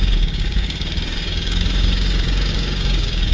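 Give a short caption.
BSA C15 Star motorcycle's 250 cc single-cylinder four-stroke engine running under way on the road.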